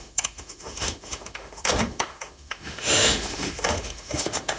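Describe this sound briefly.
Gloved hands handling a fuel line and pushing its plastic quick-connect fitting onto a flex-fuel sensor.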